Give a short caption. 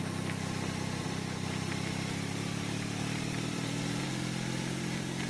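Motorcycle engine running steadily under way.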